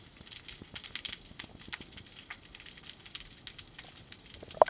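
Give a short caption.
Underwater sound through a GoPro's waterproof housing: scattered clicks and crackles.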